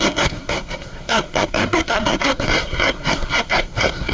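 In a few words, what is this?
drill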